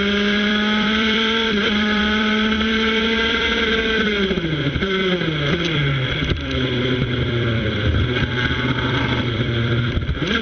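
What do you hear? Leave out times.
Racing motorcycle's engine heard from a camera on the bike at speed.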